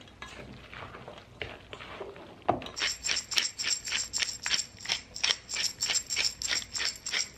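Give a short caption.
Wooden spoon tossing hot spaghetti in a stainless steel bowl, with soft scrapes and light knocks.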